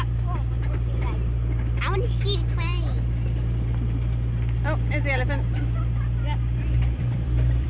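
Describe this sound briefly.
Miniature railway train's engine running steadily, a loud low drone.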